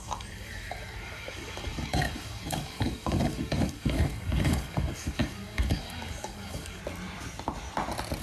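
A pit bull gnawing a deer antler: irregular clicking, scraping and knocking of teeth on the hard antler, busiest in the middle, with two sharp loud clicks, one about one and a half seconds in and one near the end.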